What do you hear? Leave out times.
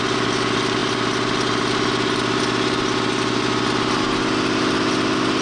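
Ford Focus four-cylinder engine idling steadily.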